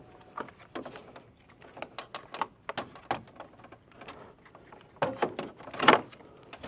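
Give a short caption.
Black plastic engine-bay cover on a Subaru Crosstrek being lifted and fitted back into place: scattered clicks and knocks of plastic parts.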